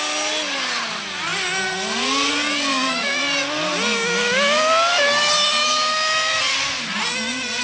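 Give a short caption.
Small two-stroke petrol engines of 1:5-scale radio-controlled racing cars, revving up and down.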